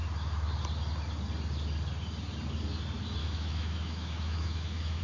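Evening outdoor ambience: a steady low rumble with faint birds chirping now and then.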